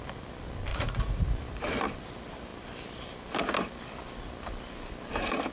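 Handling noise from a sewer inspection camera being pushed down a drain line: a few short scrapes and knocks, with two sharp clicks close together about three and a half seconds in.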